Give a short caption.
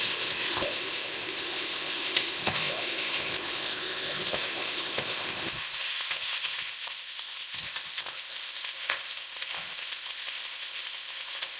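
Chicken pieces with onion and ginger sizzling as they sauté in a nonstick wok, while a spatula stirs and turns them with frequent light scrapes and taps against the pan.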